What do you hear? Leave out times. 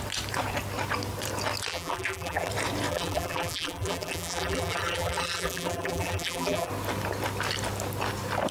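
Close-miked chewing of a rice-and-sambal meal eaten by hand, with many short, irregular crunches as the food is bitten and chewed.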